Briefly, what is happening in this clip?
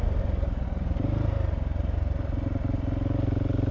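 Single-cylinder engine of a 701 LR dual-sport motorcycle running under way on a rough dirt trail. Its pitch rises and falls with the throttle.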